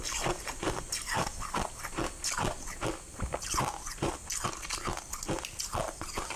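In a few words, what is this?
ice chewing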